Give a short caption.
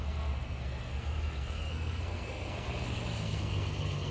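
Several luxury cars driving slowly past one after another, their engines running, with people talking around them.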